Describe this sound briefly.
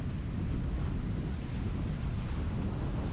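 Wind buffeting the microphone in a steady, loud rumble, over the wash of waves breaking against the rock breakwall.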